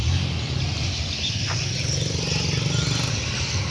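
Street traffic: a motorbike engine running nearby, low and steady.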